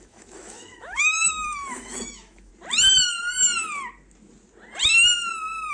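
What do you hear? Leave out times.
Day-old newborn kittens mewing.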